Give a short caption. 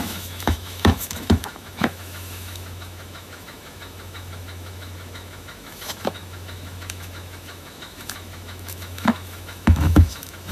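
Scattered clicks, taps and knocks of a boxed 4K Blu-ray collection and its packaging being handled.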